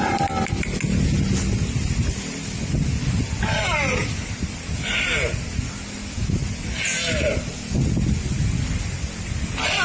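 A rusa deer stag calling: short, falling, pitched cries, three through the middle and another at the end, over a steady low rumble.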